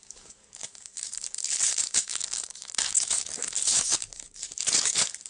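The wrapper of a 2018-19 Upper Deck Series 2 hockey card pack being torn open and crinkled by hand as the cards are pulled out. It comes as a run of crackly rustles from about a second in until just after five seconds.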